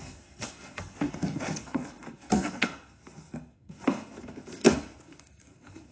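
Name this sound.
cardboard box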